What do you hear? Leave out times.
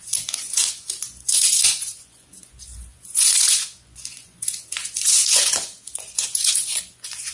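Paper sweet wrappers of strawberry Chewits being torn open and crinkled by hand. The sound comes in short bursts of tearing and rustling.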